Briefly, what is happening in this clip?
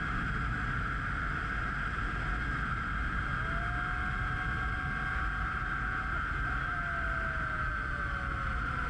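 Zip-line trolley wheels running fast along a steel cable, a steady high whine, over the low rumble of wind on the microphone.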